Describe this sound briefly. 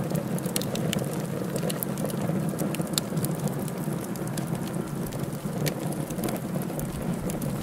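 Wood logs burning in a fireplace: faint, frequent crackles and pops over a low, steady rush of the flames.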